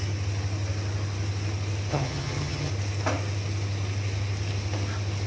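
Stir-fry in a non-stick frying pan over a gas burner: a steady low hum and faint hiss, with three soft spatula scrapes against the pan.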